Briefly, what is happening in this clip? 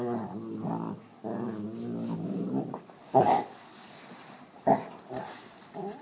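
Dog groaning and growling in long wavering moans while it rubs its head and ear on gravel, with short crunching scrapes of the gravel in between. The dog is scratching itchy ears.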